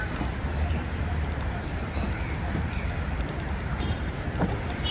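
Outdoor city ambience: a steady low rumble of the city, with a few short high bird calls near the start and again near the end, and the walker's footsteps.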